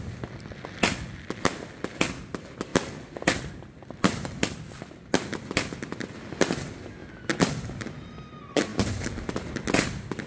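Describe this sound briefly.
Snow Blind 66-shot firework cake firing.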